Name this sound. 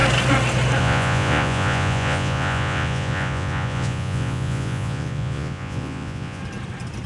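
tractor engine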